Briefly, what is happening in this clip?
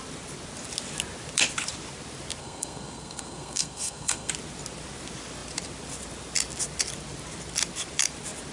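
Small craft scissors snipping a scrap of fabric: short, sharp snips at irregular intervals, some coming in quick runs of two or three.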